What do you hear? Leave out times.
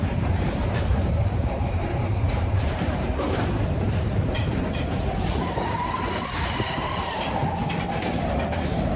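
Matterhorn Bobsleds roller coaster car running along its tubular steel track: a loud, steady rumble of the ride in motion.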